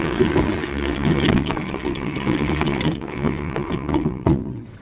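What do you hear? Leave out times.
A boat's engine idles low while the anchor is let go.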